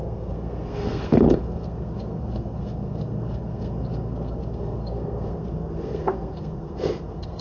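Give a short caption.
Scattered clinks, knocks and ratchet clicks of hand tools on metal as the timing gear cover installer tool is unbolted from a Volvo D13 diesel engine, over a faint steady hum.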